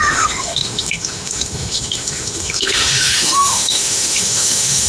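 Beef-liver kabab patties shallow-frying in oil in a nonstick pan: a soft sizzle with scattered small crackles and pops, the sizzle thickening about three seconds in.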